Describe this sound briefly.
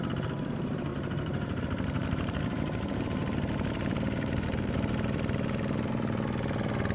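Two-wheel walking tractor's single-cylinder diesel engine running steadily as it pulls a loaded trailer through mud.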